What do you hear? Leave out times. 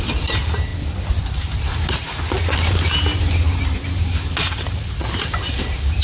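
Hoe blade chopping into dry soil.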